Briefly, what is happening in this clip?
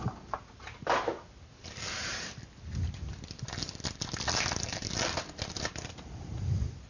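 Soft rustling and handling of a cardboard trading-card hobby box.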